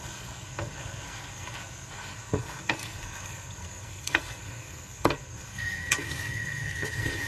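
Rice noodles and vegetables being tossed with a wooden spatula and a fork in a hot stainless steel frying pan, with a steady sizzle and a few sharp clicks of the utensils against the pan.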